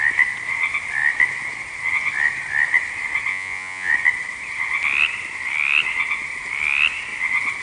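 Frogs croaking: a constant high-pitched trill with short upward-sliding calls about once a second. From about five seconds in, the calls grow longer and rise higher.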